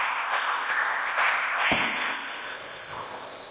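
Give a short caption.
A volleyball rally in an echoing sports hall: the ball is struck again and again, with players' feet and calls on court.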